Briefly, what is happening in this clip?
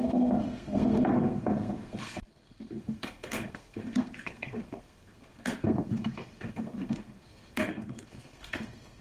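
Scattered clicks, knocks and rustling as wires are handled and routed through a hard plastic speaker cabinet.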